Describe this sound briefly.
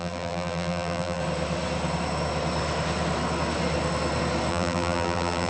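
A CSX freight train passing close by.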